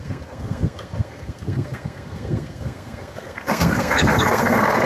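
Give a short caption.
Semi truck being tow-started: a low, uneven rumble as the truck is dragged along.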